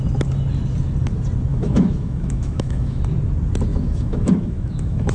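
Spinshot pickleball ball machine firing balls about every two and a half seconds, each launch a low thump, among sharp pocks of paddle volleys and ball bounces, over a steady low rumble.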